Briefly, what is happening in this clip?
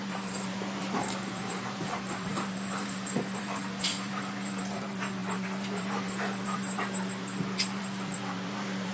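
Two German Shepherds play-fighting at close range: panting, with many short sharp clicks and scuffles scattered through.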